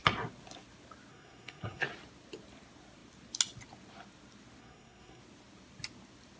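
A scattering of faint clicks and taps from a toddler eating: a plastic spoon and small fingers working noodles in a plastic bowl on a high-chair tray, with soft chewing.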